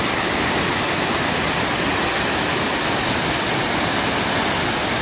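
A waterfall pouring down a rock face: a steady, unbroken rush of falling water.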